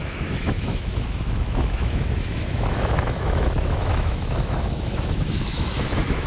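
Wind buffeting the microphone in a steady low rumble, with small waves washing over the shoreline underneath.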